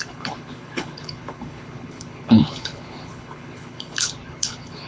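Close-up mouth sounds of a person eating cheese-covered nacho chips: soft chewing with scattered small clicks and lip smacks, and one short louder mouth sound about halfway through.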